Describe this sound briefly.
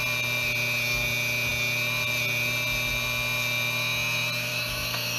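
Dremel rotary tool running steadily with a Scotch-Brite-style abrasive wheel, a constant high motor whine, as the copper reversing drum of a toy train's reverse unit is held to it to polish the dirt off its contacts.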